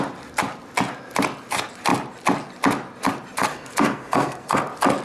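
Chef's knife chopping green onions finely on a plastic cutting board: a steady run of sharp knocks, about three strokes a second.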